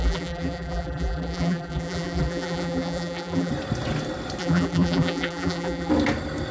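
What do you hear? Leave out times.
Tap water running into a stainless steel sink while a makeup sponge is squeezed and rinsed under the stream.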